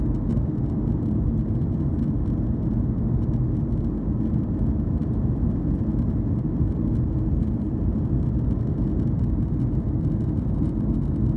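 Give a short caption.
Steady low rumble of a Boeing 737 airliner's jet engines and rushing air, heard inside the passenger cabin during the climb after takeoff.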